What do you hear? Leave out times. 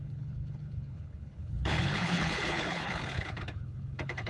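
Off-road 4x4 SUV engine running low and steady.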